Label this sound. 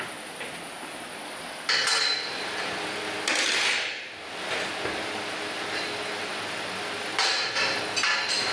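meat hooks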